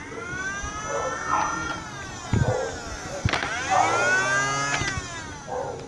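Battery-powered flywheel motors of a Nerf Flyte CS-10 blaster revved twice: each time a whine rises in pitch as the flywheels spin up, then falls away as they coast down. A click marks the start of the second rev.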